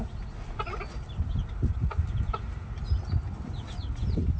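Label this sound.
chickens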